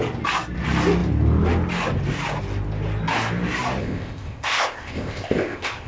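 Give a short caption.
Shovel and hoe blades scraping and chopping through wet concrete mix on the ground, in a string of short, irregular strokes.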